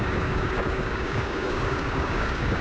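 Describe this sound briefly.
Steady wind rushing over a body-worn action camera's microphone on a moving electric motorbike, over a low rumble of tyres on pavement and a faint steady hum.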